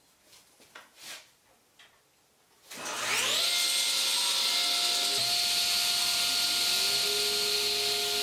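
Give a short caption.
Light knocks and clicks of wood being handled.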